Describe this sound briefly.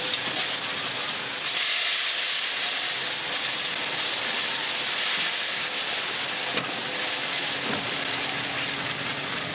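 Steady noise of factory machinery on a fish-canning line.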